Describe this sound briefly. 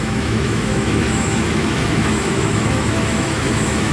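Bizon Z058 Rekord combine harvester running.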